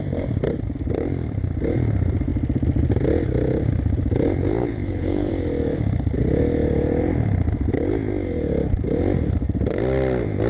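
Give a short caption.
KTM enduro motorcycle engine running, revved up and down over and over in short blips as the bike is ridden slowly over rocks and mud, with knocks and rattles of the bike over the rough ground.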